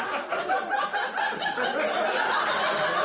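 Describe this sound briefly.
Theatre audience laughing at length after a punchline, many voices together.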